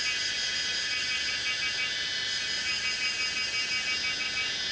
水上巷桃米里, Taiwan - Cicadas sound
early morning, Faced with bamboo, Cicadas sound
Zoom H2n Spatial audio